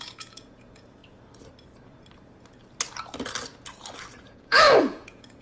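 A few light clicks of a bowl being handled, then ice cubes being crunched between the teeth about three seconds in, followed by a short, loud exclamation that falls in pitch.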